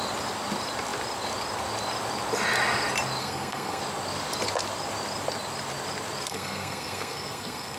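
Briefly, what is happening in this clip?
Scattered sharp metal clicks and taps of a hand wrench on a car battery's cable terminal as the cable is fastened back on. Behind them, insects chirp in a steady high pulsing drone.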